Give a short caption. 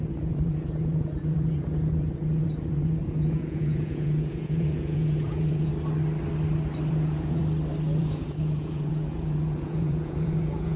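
Boat engine running steadily, a low hum with a slight pulsing beat, over the rush of water and wind.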